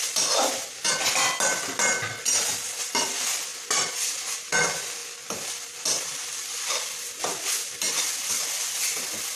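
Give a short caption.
A metal spatula stirs grated carrots in a large steel wok (kadai), scraping and knocking against the pan again and again over a steady sizzle of the carrots frying.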